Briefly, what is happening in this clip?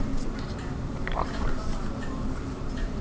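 Handling noise from fingers turning over a small clock case.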